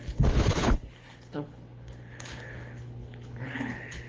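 A phone camera being handled: a brief burst of rubbing and knocks on the microphone about half a second in, then a steady low hum.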